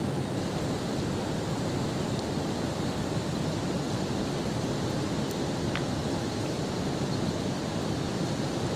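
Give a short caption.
Steady rushing of a fast-flowing river, an even wash of water noise.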